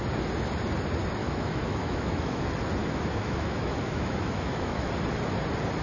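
Parvati River rapids rushing over boulders: a steady, loud wash of fast whitewater.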